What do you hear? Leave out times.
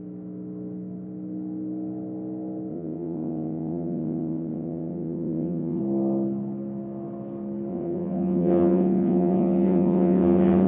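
Supercharged V8 engine of a land-speed racing car under hard acceleration. The engine note climbs slowly in pitch and grows louder through the run.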